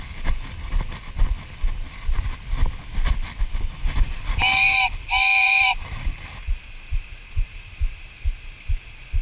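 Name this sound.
thumps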